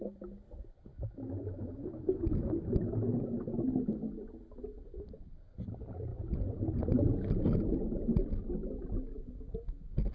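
Muffled, low gurgling and sloshing of river water around a camera sitting at the waterline, which goes under the surface near the end.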